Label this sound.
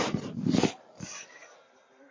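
handling noise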